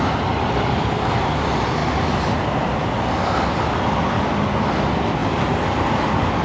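Steady wind noise on the microphone mixed with the rattle of a bicycle rolling over rough, cracked concrete.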